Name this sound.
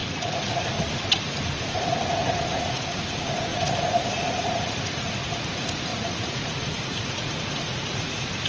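fishing reel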